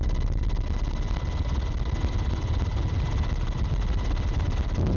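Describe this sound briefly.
Helicopter running, with a heavy low rumble and a steady high turbine whine. The sound changes abruptly several times.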